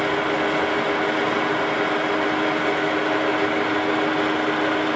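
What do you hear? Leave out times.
Metal lathe running steadily while a rifle barrel's chamber is cut under a flood of cutting oil, a loud machine whine with several constant tones.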